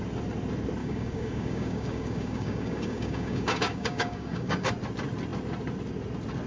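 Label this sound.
miniature train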